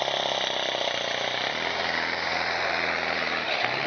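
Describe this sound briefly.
Farm tractor's diesel engine running hard under full load as it pulls a weight sled, its smoke stack belching black smoke.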